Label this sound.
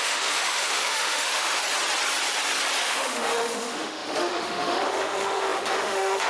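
car engine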